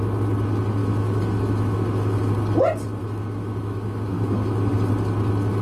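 Steady rain noise with a low, even hum beneath it. About two and a half seconds in there is one short squeak that rises quickly in pitch.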